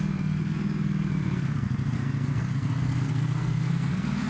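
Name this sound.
motorcycle engine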